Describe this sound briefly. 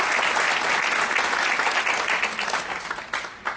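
Audience applauding.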